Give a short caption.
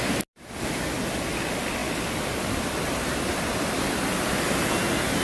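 Surf breaking and washing up the beach.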